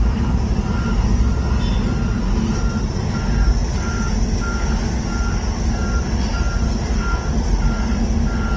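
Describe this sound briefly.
Construction-vehicle reversing alarm beeping steadily over the low rumble of heavy machinery engines.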